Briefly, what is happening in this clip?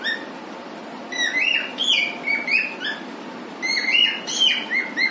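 Cockatiel singing.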